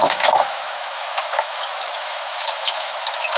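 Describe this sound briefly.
Metal clinks, taps and knocks of tools and parts being handled while a front wheel is hung back on a jacked-up ute.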